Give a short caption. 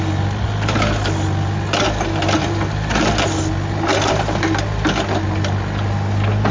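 Takeuchi TB135 mini excavator's diesel engine running steadily under hydraulic load, with scattered knocks from the working bucket.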